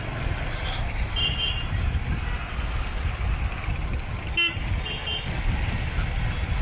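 Steady road-traffic rumble with brief vehicle horn toots: a short high beep about one and a half seconds in, a sharp toot about four and a half seconds in, and another short beep right after it.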